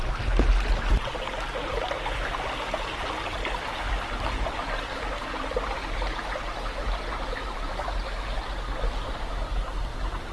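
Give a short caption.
Creek water running steadily over rocks, a continuous even rushing.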